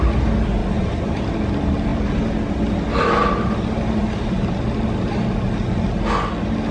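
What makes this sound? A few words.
breathing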